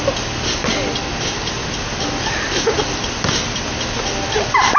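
A tetherball being slapped back and forth by hand, giving sharp smacks about a second in and again after about three and a half seconds. Near the end a player lets out a brief high-pitched shout.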